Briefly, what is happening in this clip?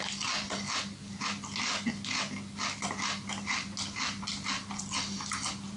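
Walkers Max ridged potato crisps crunching as they are bitten and chewed, in a quick, irregular run of crisp cracks.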